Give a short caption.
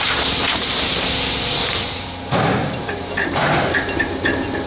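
Wooden drawer panels knocking and clacking as they are handled and laid out on a press bed.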